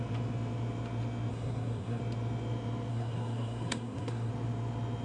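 Steady low hum throughout, with two faint clicks about three and a half seconds in as a small plastic cable connector is pressed onto the printer's formatter board.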